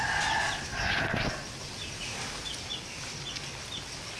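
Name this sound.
rooster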